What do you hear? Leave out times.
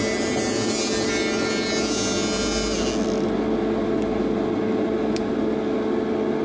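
Promed 520 de Luxe electric nail file running, its handpiece whining steadily as a sanding bit files a gel nail.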